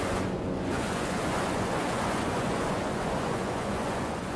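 Wind rushing over the microphone of a scooter riding at speed, over the Vespa P200E 200cc two-stroke engine running under load. The engine's note shows through in the first second, then is mostly covered by the wind.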